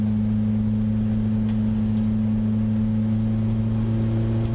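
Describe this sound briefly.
Opel Speedster engine heard from inside the cockpit while driving at speed, a loud steady note that climbs slowly for long stretches.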